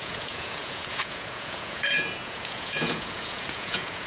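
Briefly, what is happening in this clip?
A metal spatula stirring and turning chopped lamb liver and onions in a metal pan.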